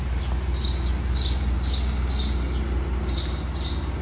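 Small birds chirping over and over in short, quick, downward notes, over a steady low rumble.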